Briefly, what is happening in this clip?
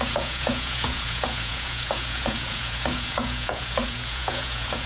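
Chopped tomatoes, onion and green chile sizzling in a frying pan as a sofrito.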